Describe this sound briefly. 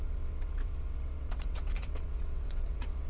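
Lada Niva driving with its engine running at a steady speed, with occasional sharp knocks and rattles.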